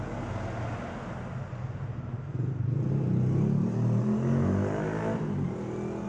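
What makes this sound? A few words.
vehicle engine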